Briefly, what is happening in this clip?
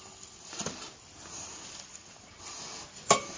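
A goat bleating several times, in separate calls, while its cloven hooves are being trimmed, with small clicks and scrapes from the trimming knife between the calls.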